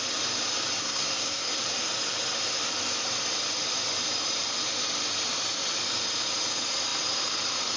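Electric food processor motor running at full speed, a loud steady whir as its blade grinds raw chicken, bread, onion and spices into a paste.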